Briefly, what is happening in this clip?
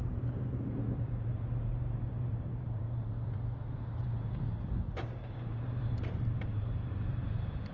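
Steady low engine hum that holds the same pitch throughout.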